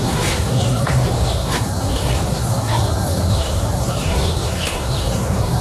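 Outdoor background with faint bird chirps over a low steady hum, broken by a sharp knock at the start and a lighter one about a second later.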